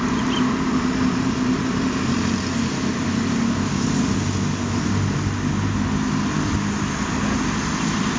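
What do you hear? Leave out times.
Steady city road traffic: cars running and passing.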